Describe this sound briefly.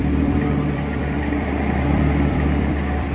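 Car engine running at low speed, heard from inside the cabin as a steady low hum.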